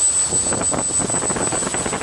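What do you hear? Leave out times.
Quadcopter's electric motors and propellers spinning up for takeoff, heard from its onboard camera.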